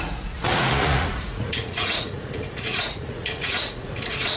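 Door of a Girbau commercial washing machine shut with a thud about half a second in, then a quick series of sharp metallic clinks as coins go into the machine's coin slot.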